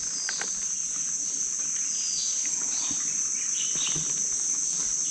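Steady high-pitched drone of an insect chorus, with a few faint clicks.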